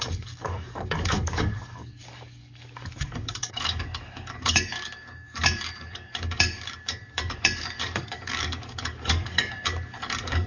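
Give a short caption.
Hand ratchet wrench clicking in quick, uneven runs as bolts are worked.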